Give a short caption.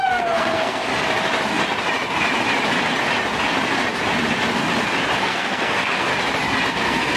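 Electric locomotive horn of the Bhopal Shatabdi Express at high speed.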